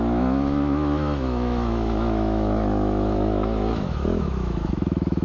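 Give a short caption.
Honda CRF250RX four-stroke dirt bike revving hard on a steep hill climb. The engine note rises and falls.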